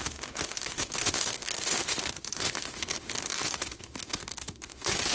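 Crinkly packaging being handled, a rapid run of crackles and rustles, with a louder stretch of crinkling shortly before the end.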